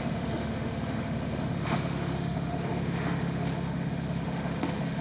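Jeep Wrangler's engine idling, a steady low hum, with a few faint clicks.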